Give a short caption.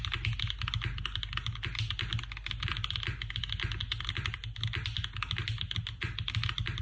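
Continuous fast typing on a 60% mechanical keyboard: 43Studio OP Black switches lubed with a 205g0/105 mix, in a Go60 case with a carbon fibre plate and no foam, under Cherry G80-1800 doubleshot keycaps. A dense stream of keystroke clacks.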